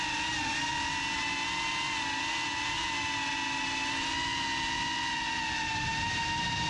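FPV drone's electric motors and propellers whining at a steady, high pitch while cruising, heard from the camera on board the drone.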